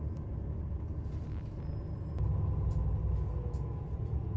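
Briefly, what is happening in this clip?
Road vehicle driving along.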